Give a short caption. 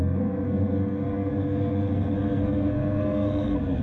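Twin engines of a 2008 Yamaha 212X jet boat rumbling at low speed.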